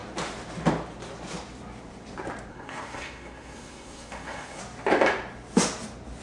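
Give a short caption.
Packaging and accessories being handled and pulled out of a cardboard box. Irregular rustles, scrapes and knocks.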